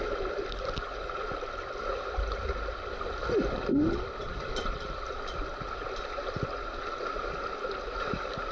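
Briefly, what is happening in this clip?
Pool water gurgling and churning with bubbles, heard underwater, in irregular bursts over a steady hum.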